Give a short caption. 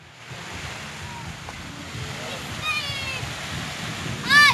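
Surf washing on a beach with wind buffeting the microphone.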